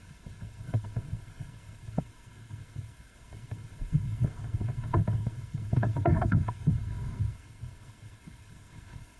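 Clicks, knocks and light rattles on a plastic kayak while a largemouth bass is held and unhooked in it, over a low rumble. The knocks come thickest and loudest in the middle of the stretch.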